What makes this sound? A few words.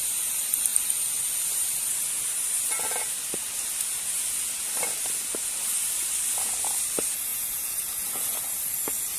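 frying food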